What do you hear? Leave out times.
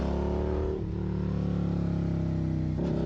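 Suzuki SV650 V-twin motorcycle engine running under way.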